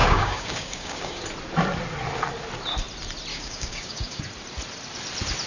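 Desert elephant pulling at high tree branches with its trunk: a burst of rustling, cracking wood at the start, and a short low grunt from the elephant about two seconds in.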